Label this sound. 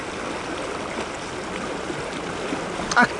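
stream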